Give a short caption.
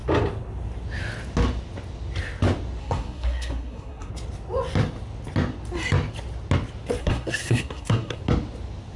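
A basketball's sharp knocks as it bounces on concrete and strikes the backboard and rim during shooting.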